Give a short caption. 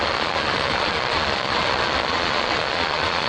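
Shallow stream flowing over a pebbly bed.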